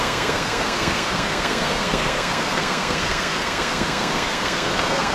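Steady rushing water: an even, unchanging hiss.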